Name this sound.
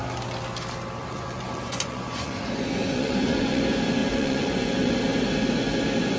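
furnace inducer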